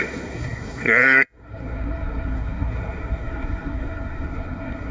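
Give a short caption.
Sheep bleating.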